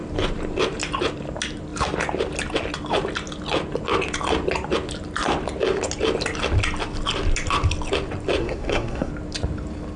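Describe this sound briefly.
Close-miked chewing of hand-fed mouthfuls of rice and curried chicken, with many sharp wet smacks and mouth clicks, and a faint steady hum underneath.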